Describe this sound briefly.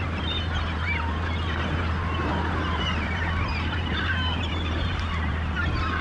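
A large flock of gulls calling nonstop, many short cries overlapping into a constant clamour over a steady low hum.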